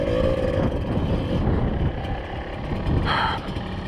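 Kawasaki KDX 220 dirt bike's two-stroke single-cylinder engine running at low revs as the bike crawls over rock. A held engine note in the first second and a half drops away, leaving a low rumble, with a short hiss a little after three seconds.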